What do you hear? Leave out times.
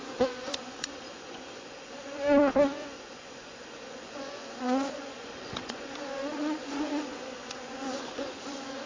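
Flying insects buzzing close to the microphone, a hum that swells, wavers in pitch and fades as they pass, several times over, with a few sharp clicks in between.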